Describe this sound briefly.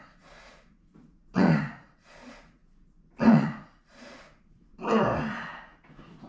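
A man breathing hard under the strain of heavy dumbbell shoulder presses.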